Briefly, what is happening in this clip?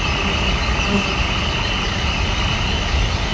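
Birds singing faintly, a few short chirps.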